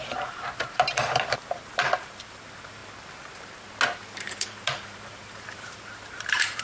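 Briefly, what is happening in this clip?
Hard plastic parts of a Buzz Lightyear action figure clicking and tapping as they are handled and fitted together, a few sharp clicks at a time with short pauses between.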